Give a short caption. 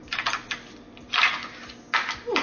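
Batteries being pressed into a small plastic battery compartment by hand: a scattered series of sharp plastic clicks and taps as the cells seat and the gadget is handled.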